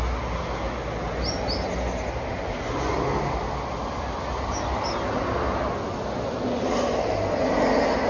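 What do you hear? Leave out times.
Steady low outdoor rumble.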